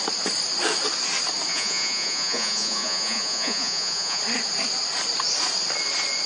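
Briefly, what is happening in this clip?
Steady high-pitched insect chorus.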